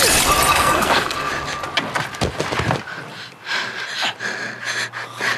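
A loud breaking crash from a blow in a fight, about a third of half a second in, dying away over the next two to three seconds. Quieter scattered sounds follow.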